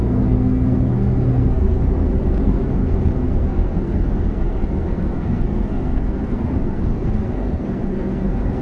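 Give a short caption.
Scania CNG articulated city bus under way, heard from inside the passenger cabin.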